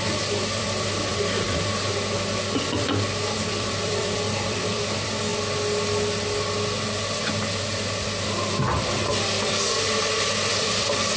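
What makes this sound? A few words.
frying pan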